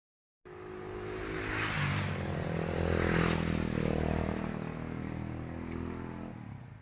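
A motor vehicle engine running steadily, growing louder to a peak about three seconds in, then fading away.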